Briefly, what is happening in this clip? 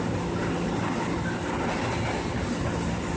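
Electric commuter train running, heard from inside the carriage: the steady rumble of the wheels on the track with a low, even hum.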